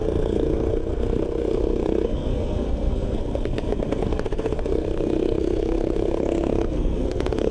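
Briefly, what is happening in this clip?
Motorcycle engine running under way, its pitch stepping up and down several times with throttle and gear changes, over a heavy low rumble of wind on the microphone.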